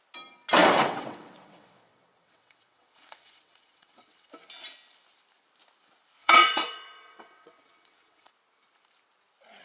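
Heavy pieces of scrap iron thrown into a truck's steel bed: two loud clanging crashes, about a second and six seconds in, the second ringing on briefly, with a lighter metal clank between them.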